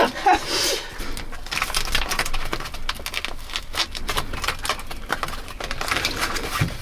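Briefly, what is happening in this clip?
Hands at work on a fridge's foam insulation: irregular rubbing, scraping and small clicks.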